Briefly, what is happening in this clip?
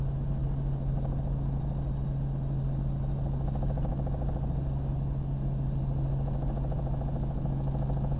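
Helicopter in level flight heard from inside the cabin: an even drone of turbine and rotor with a strong low hum held at one pitch.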